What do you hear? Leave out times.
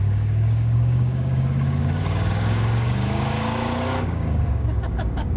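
Old Ford F100 pickup's engine, heard from inside the cab and running loud with its exhaust taken off, accelerating.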